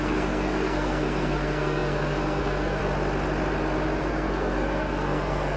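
Engine running steadily, a low even hum with no revving or change in speed.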